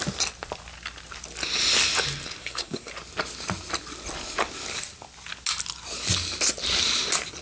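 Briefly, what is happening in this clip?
Close-miked chewing of a Chipotle steak burrito with lettuce and salsa: wet smacking and clicking mouth sounds throughout.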